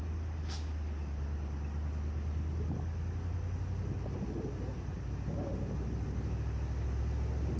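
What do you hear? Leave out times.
Ford Raptor pickup driving on a dirt trail: a steady low engine and drivetrain rumble.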